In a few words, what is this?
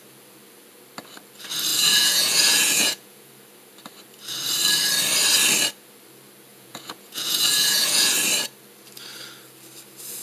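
knife sharpening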